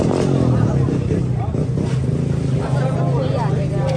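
Voices talking in Burmese and market chatter over a steady low engine hum.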